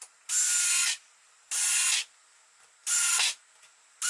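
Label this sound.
cordless drill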